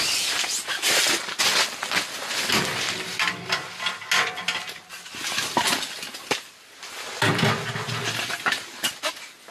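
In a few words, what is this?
firewood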